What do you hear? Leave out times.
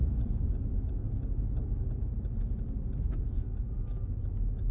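Car engine and road rumble heard from inside the cabin.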